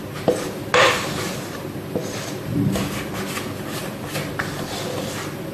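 Thick chocolate sponge batter being poured from a metal mixing bowl into a springform cake pan: soft handling sounds, with one sharp knock about half a second in and a few fainter clicks.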